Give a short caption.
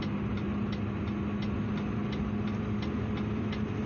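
Steady engine and road drone of a heavy vehicle heard from inside its cab while driving.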